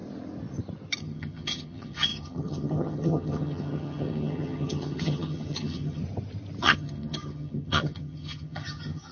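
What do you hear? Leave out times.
Metal hand tools clinking and tapping against the rocker arms and cylinder head of an Isuzu four-cylinder engine: a scattering of short, sharp clinks.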